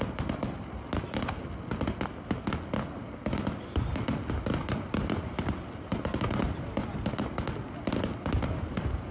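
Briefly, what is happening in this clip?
Aerial fireworks display.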